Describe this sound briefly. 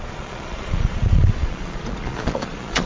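An E39 BMW 5 Series driver's door being opened.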